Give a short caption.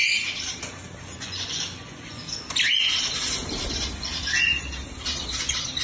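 Lutino cockatiel calling.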